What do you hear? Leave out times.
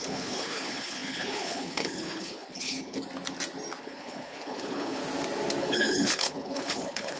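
A sheet of black vinyl sticker film being handled and peeled from its backing paper: faint crinkling and rustling of plastic film, with scattered small clicks and crackles.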